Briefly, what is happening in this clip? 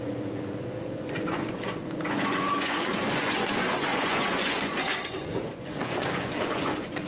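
Scrap-yard material handler's engine and hydraulics running steadily.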